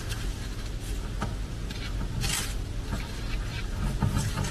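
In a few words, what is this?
paper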